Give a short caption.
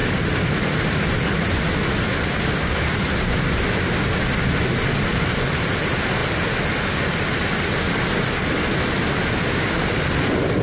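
Heavy rain falling in a steady hiss.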